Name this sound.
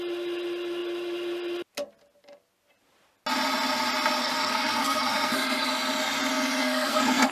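bandsaw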